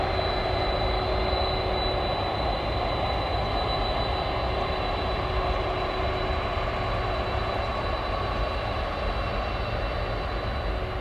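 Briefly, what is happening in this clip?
Jet engines of a taxiing Boeing 747-400 freighter running at taxi power: a steady rumble with a high, thin whine on top.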